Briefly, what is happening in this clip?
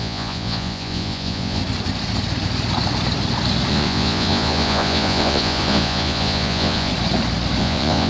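A 1986 Jeep Grand Wagoneer's carbureted 360 V8 runs as it drives through a muddy water hole on a dirt trail.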